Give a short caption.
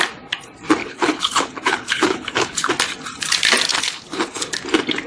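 Close-up crunching of ice frozen in the shape of a water bottle, bitten and chewed in the mouth.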